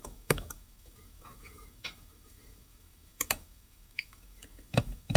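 A few faint, sharp computer clicks, about six in three loose pairs, against near silence, as the screen is switched from one program to another.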